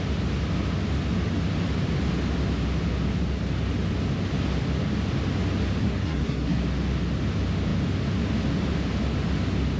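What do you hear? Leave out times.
Harbour ferry underway at cruising speed: a steady low drone of its engines, with water rushing and churning in the wake.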